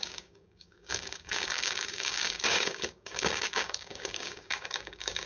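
Small clear plastic packet crinkling and rustling as it is handled and opened by hand, in irregular bursts that start about a second in.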